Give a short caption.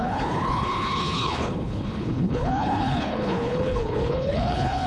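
FPV quadcopter's electric motors and propellers whining, the pitch rising and falling with the throttle.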